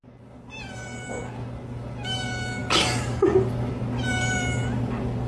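Kitten meowing four times, short calls about two seconds apart, over a low steady hum, with a sharp tap about three seconds in.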